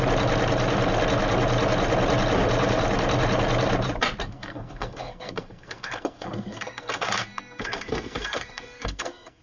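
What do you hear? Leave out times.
Computerized embroidery machine running steadily as it sews a decorative stitch around the centre of an appliqué flower.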